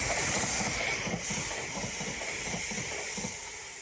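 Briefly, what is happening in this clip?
Greater Anglia electric multiple unit passing through the station, its wheels clattering in a steady rhythm of paired beats over the rail joints under a rushing hiss.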